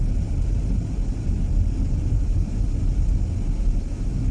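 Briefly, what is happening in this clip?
A car driving.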